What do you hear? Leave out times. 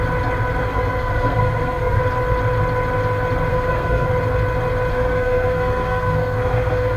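Cab of a class 130 electric locomotive hauling a heavy freight train.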